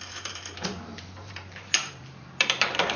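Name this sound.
lathe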